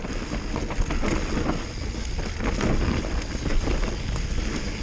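Mountain bike rolling fast down a dirt trail. Tyre noise and wind on the microphone, with frequent short clicks and knocks as the bike rattles over bumps and roots.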